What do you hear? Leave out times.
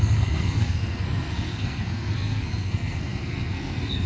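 Double-stack intermodal container train rolling past.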